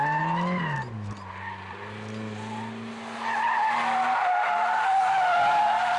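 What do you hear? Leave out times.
Drift cars sliding sideways through a bend, their tyres squealing in long wavering howls as the spinning rear tyres smoke. Under the squeal the engines rev up and down as the throttle is worked.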